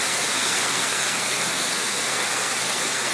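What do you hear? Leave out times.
Pool waterfalls: sheets of water spilling off an artificial rock formation and splashing steadily into the pool.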